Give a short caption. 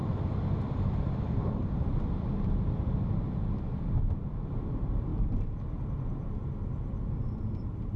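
Cabin noise of a BMW E46 330Ci on the move.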